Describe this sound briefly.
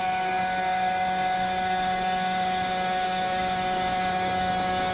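A 100cc two-stroke laydown kart engine running at a steady, unchanging pitch, with no revving up or down.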